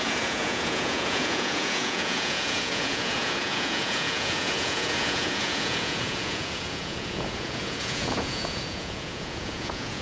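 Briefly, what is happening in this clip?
Electric locomotive hauling a container freight train past at close range: a steady rumble and rattle of the wagons rolling by.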